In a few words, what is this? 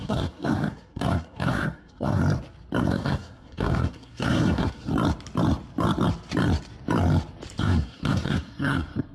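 wild boar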